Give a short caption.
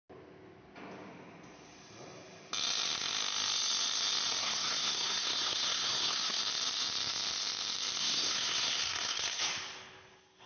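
KUKA robot's MIG welding arc on steel truss tubing, a steady crackling buzz in two weld runs.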